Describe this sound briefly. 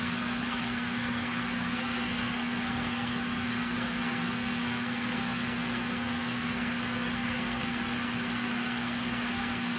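Steady low hum with an even hiss underneath, unchanging throughout, with no distinct clicks or strokes.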